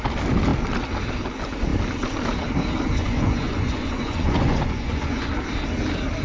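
Mountain bike riding along a dirt trail: a steady rumble of wind on the microphone over the tyre noise, with scattered light clicks and rattles.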